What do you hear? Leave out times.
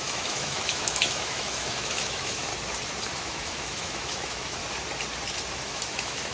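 Steady rain falling, with now and then a sharp tap of a drop striking something close by.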